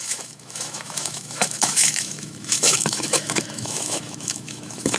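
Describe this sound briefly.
Cracked smartphone being broken apart by hand: scattered sharp cracks, clicks and crunches of plastic and glass.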